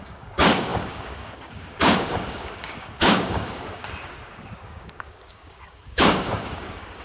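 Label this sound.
rifle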